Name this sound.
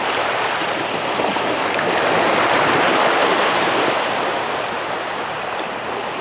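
ocean waves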